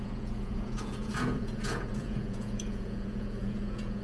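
A few short clinks and knocks of metal serving tongs against steel steam-table pans, the loudest about one and a half seconds in, over a steady low hum.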